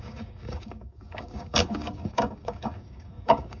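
Screwdriver prying and scraping at the loosened anode rod in a water heater's top port: scattered light clicks and scrapes, with two sharper clicks about two seconds in and near the end.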